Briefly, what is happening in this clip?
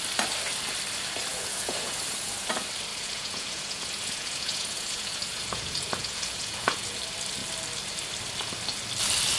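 Paneer cubes frying in hot oil in a nonstick frying pan: a quiet, steady sizzle, with scattered sharp clicks as a wooden spatula turns the cubes.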